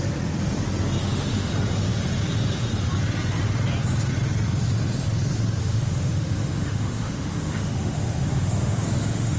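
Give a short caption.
Steady outdoor din of road traffic and people talking, with a vehicle horn tooting briefly.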